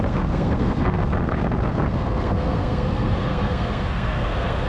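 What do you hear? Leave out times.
Heavy wind buffeting on the microphone at descending speed: a loud, steady rumble.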